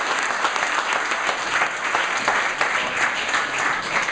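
An audience applauding, a dense patter of many hands clapping that starts to die down near the end.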